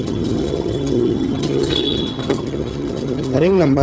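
Several domestic pigeons cooing, a continuous overlapping murmur of low coos.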